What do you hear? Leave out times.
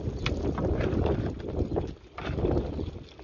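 Metal shovel scraping and scooping wet mud and stones in a few uneven strokes, with sharp clicks of gravel against the blade.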